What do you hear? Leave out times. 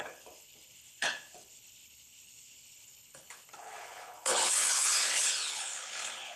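A few sharp knocks as a thin wood strip is set on the saw table.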